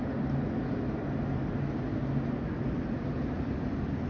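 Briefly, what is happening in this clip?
Alstom Citadis tram passing close by: a steady rolling rumble that swells as it goes past, with three short chime tones heard during the pass.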